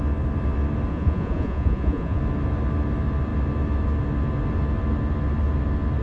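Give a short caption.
Steady cabin noise inside an Airbus A319 airliner in flight: a constant deep rumble of jet engines and airflow, with several steady hums held throughout.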